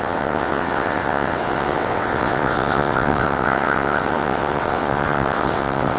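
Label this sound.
bird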